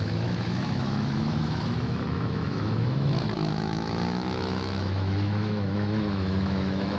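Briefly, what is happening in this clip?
Several demolition derby cars' engines revving and running together, their pitch rising and falling over and over as the cars drive and manoeuvre.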